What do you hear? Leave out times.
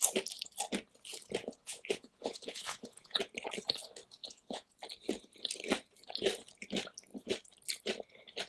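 Close-miked crunching and chewing of tortilla-chip nachos loaded with guacamole and salsa, with many irregular crisp crunches as the chips are bitten and chewed.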